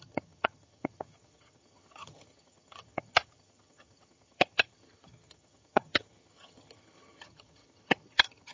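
Pump oil can being squeezed to squirt cutting oil onto a thread-cutting tap, its pump clicking sharply about fifteen times, mostly in quick pairs.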